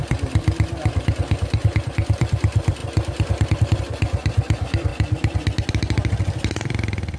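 Motorcycle exhaust through a used Honda Super Cub muffler that has been cut open and rewelded to give a 'kleper' note like a Honda GL100's. At idle it gives a loud, even popping beat of about nine pulses a second. Near the end the beats run together into a steadier sound.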